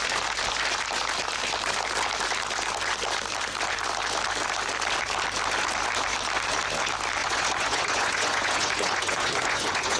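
Crowd applauding: a steady, dense patter of hand claps.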